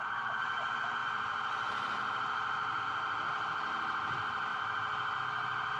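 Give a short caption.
Police sirens.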